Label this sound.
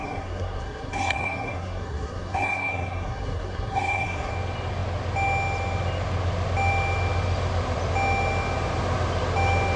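freight train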